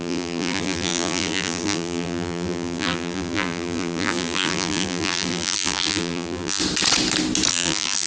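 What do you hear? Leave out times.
Foil wrapper of a Panini Select baseball card pack being torn open and crinkled by gloved hands.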